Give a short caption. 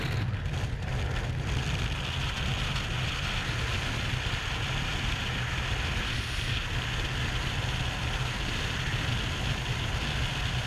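Wind rushing hard over a skydiver's helmet-camera microphone in freefall, a loud steady rumble.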